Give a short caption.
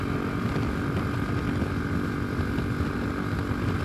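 Bajaj Pulsar NS200 single-cylinder motorcycle engine running under way.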